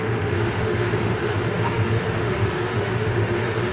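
A steady low hum with an even hiss underneath, unchanging and without distinct clicks or knocks.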